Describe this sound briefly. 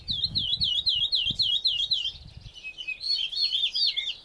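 Woodlark singing: loud, fast trilled phrases of quickly repeated notes.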